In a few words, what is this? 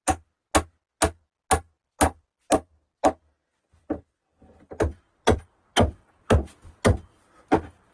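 hammer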